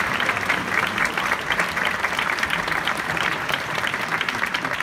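Large seated audience applauding steadily in a theatre hall, a dense unbroken patter of many hands clapping.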